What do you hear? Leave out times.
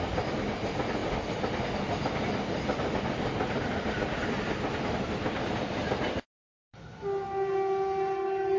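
Freight train of container wagons rushing past at speed in heavy rain, a steady roar of wheels on rail.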